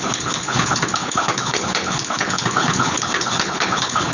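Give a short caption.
A 50 kg pneumatic power hammer pounding a red-hot steel hoe blank in rapid, steady blows, drawing out and shaping the hot metal.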